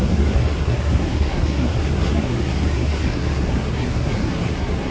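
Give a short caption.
A steady low rumble of large ships' diesel engines, with a deep, even hum.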